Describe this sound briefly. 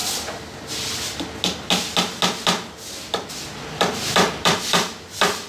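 A hammer driving small nails into a wood-grain laminated board panel.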